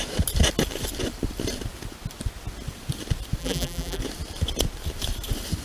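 Skis crunching and scraping over snow, with irregular knocks and rustles from the ski poles and the skier's jacket close to the camera.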